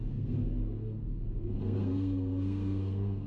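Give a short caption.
Car engine heard from inside the cabin under hard acceleration. It holds a steady pitch.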